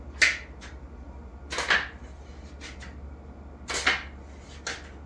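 Katana blade being slid in and out of its wooden scabbard: a series of short scrapes and small clicks, the longer scrapes about one and a half and three and a half seconds in, as the blade binds against the side of the saya.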